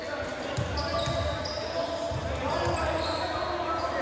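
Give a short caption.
A basketball being dribbled and bouncing on a hardwood gym floor during play, with players' shouts, all echoing in a large gym.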